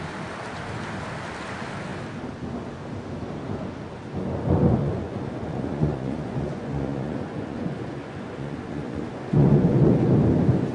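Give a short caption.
Thunder rolling over steady heavy rain.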